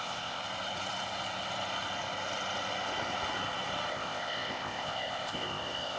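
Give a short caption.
Manure spreader truck's engine running steadily as it drives across the field spreading chicken manure, with a steady whine on top of the drone.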